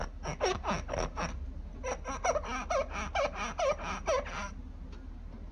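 Fingertips squeaking as they rub across a wet ceramic plate: a quick run of short squeaks, about five a second, that breaks off briefly about one and a half seconds in and stops about four and a half seconds in. It is the squeak of a glazed plate rubbed free of grease.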